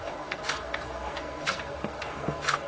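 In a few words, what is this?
clock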